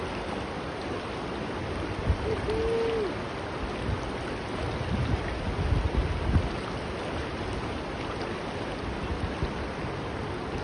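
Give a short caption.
Shallow river water rushing steadily over a rocky riffle.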